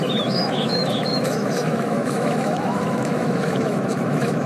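Forest ambience of steadily running stream water, with a few short high chirps in the first second and a half.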